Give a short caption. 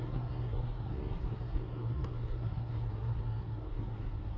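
Ford Focus ST engine and road noise inside the cabin while driving on a wet road.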